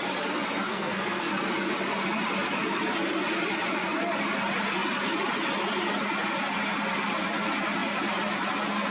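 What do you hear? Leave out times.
Heavy diesel machinery running: an excavator's and a dump truck's engines give a steady drone with a low hum.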